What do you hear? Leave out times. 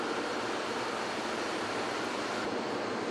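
Factory hall ambience: a steady, even rushing noise with no distinct knocks or tones.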